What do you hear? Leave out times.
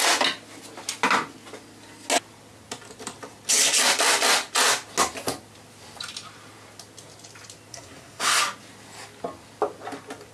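Wood rubbing and scraping on wood in several short strokes, as a wooden drawer is slid along wooden runners and fitted into the frame.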